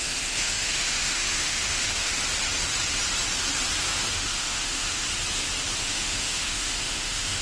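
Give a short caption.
KATO N-gauge 500 series Shinkansen model train running on its track: a steady hissing rumble of the wheels rolling on the rails.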